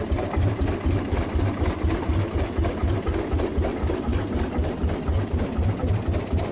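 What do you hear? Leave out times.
A 1922 Rumely OilPull tractor's two-cylinder engine running at a steady, even beat.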